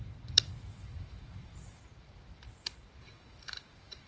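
A steel knife cutting into a cedar hearth board to carve the V notch for a friction fire, heard as a few faint, sharp clicks and ticks: the loudest about half a second in, then more near three seconds and around three and a half to four seconds in.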